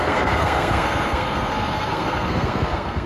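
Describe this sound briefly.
Diesel engine of a semi tractor pulling away and fading steadily as it drives off.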